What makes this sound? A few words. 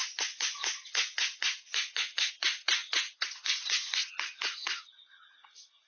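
mallet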